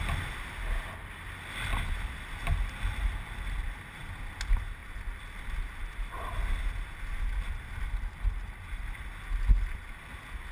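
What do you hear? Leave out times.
Wind rushing over a helmet-mounted camera and mountain-bike tyres rolling fast on hard-packed dirt, a continuous rumble with frequent knocks and rattles from bumps, berms and jump landings, louder surges several times.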